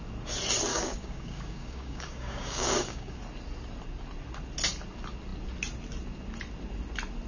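Close-up eating sounds: spaghetti slurped into the mouth twice, about a second in and again near three seconds, then chewing with a few short wet clicks.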